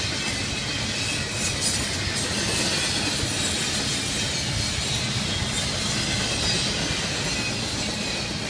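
Double-stack intermodal freight train rolling past: a steady rumble of container well cars' steel wheels running on the rails.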